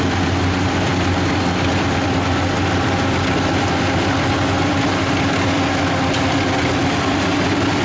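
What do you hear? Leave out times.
Yanmar YH850 rice combine harvester's diesel engine running steadily under load, with a dense, even mechanical din from the machine as it cuts rice.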